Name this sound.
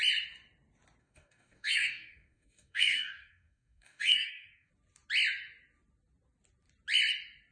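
cockatiel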